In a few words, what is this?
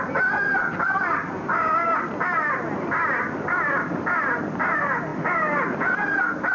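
squeak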